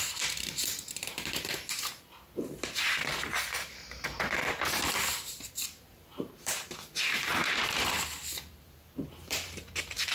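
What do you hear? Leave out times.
Magazine pages being turned by hand: repeated bursts of paper rustling and crinkling, with short pauses between them.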